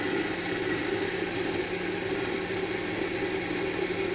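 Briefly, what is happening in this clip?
Countertop jug blender running loud and steady, emulsifying an orange-and-garlic porra purée as olive oil is drizzled in through the lid.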